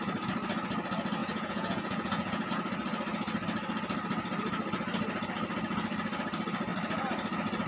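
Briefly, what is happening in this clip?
An engine running steadily, an even drone that holds the same speed throughout.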